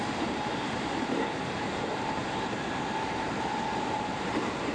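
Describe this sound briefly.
Passenger train running at speed, heard from inside the car: a steady noise of wheels on rails.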